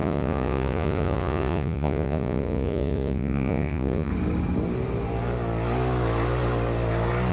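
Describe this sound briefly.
Several Can-Am ATV engines revving up and down, the pitches rising and falling and overlapping, over a steadier low engine note as the quads churn through mud.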